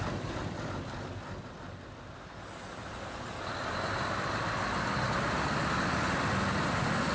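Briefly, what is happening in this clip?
Show trucks' diesel engines with open exhaust pipes running loud as the trucks pull away, in two swells.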